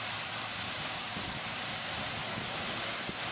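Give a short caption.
Railway track machinery at work.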